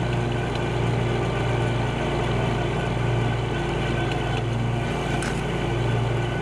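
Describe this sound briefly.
Scag Cheetah 52 zero-turn mower's engine running steadily, a loud low hum that holds an even pace throughout.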